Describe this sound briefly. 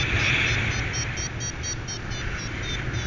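Paraglider variometer beeping in a run of rapid short high-pitched beeps, the climb tone that signals rising air, over steady wind noise.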